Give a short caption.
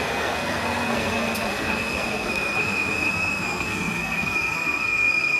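PKP Intercity Stadler FLIRT electric multiple unit slowing into a station.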